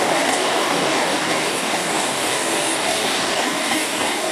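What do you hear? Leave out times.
Electric multiple unit local train passing close by at speed.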